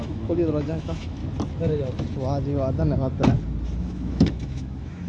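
Car doors being handled as people climb into the back seat: two sharp clicks, then a heavy thud of a door shutting near the end. A car's engine hums steadily underneath, with voices.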